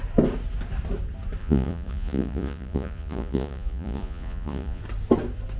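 Footsteps of people walking along a carpeted corridor, soft evenly spaced steps at about three every two seconds, over a steady low hum.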